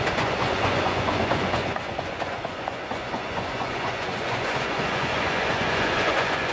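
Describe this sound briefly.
Long freight train of loaded open coal wagons rolling past, the wheels clattering steadily over the rail joints.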